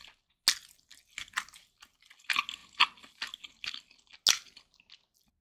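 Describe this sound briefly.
Close-miked eating of spicy instant noodle soup with sliced meat.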